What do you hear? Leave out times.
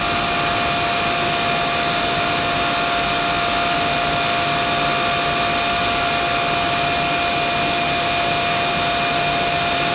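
Steady machine whir, even and unchanging, with several steady whining tones over it.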